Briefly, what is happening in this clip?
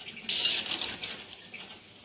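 Single-head automatic wire cutting, stripping and crimping machine running its cycle on wire.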